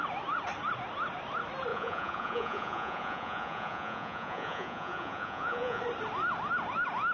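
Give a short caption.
Emergency vehicle sirens sounding together.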